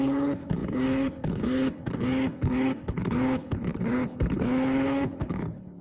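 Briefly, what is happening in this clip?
Infiniti G37's 3.7-litre V6 through an aftermarket exhaust.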